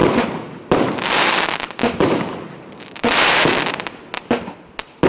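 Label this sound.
fireworks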